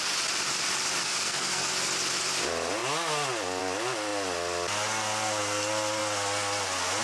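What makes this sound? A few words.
thunderstorm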